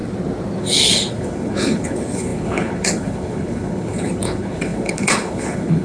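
Plastic nebulizer and ventilator circuit parts being handled and pushed together: a few sharp clicks and a short rustle over a low steady background.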